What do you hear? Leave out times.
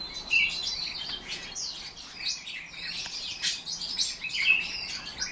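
Several pet birds chirping and calling in many short, overlapping notes, with a thin steady high tone underneath for most of the time.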